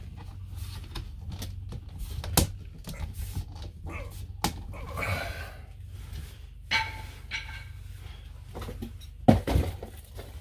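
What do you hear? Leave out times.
Scattered knocks and clunks from a motorhome's sliding window panel and frame being pushed and handled.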